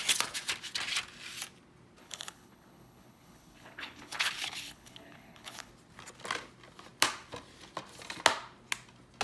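Handling of a plastic DVD keep case and its paper insert: the paper rustles, and the case gives a few sharp plastic clicks as it is closed and pressed shut near the end.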